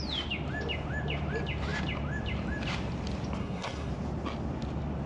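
Birds calling: falling whistled notes and a quick run of about six short repeated chirps in the first two seconds, over a faint steady low hum, with a couple of sharp clicks later on.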